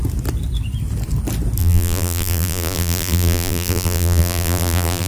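Dry grass stems and leaves rustling and crackling close to the microphone as the grass around a small bird's nest is handled, over a low rumble. The crackling gets denser and louder about one and a half seconds in.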